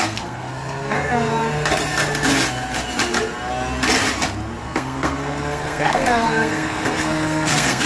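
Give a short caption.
Electric centrifugal juicer running with a steady motor hum, grinding carrot pieces as they are pushed down the feed chute, with several loud bursts of shredding noise.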